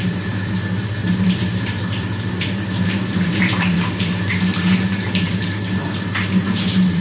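Water running and splashing in a tiled shower room as soap is rinsed off a wet cat, with scattered drips and splashes and a steady low hum underneath.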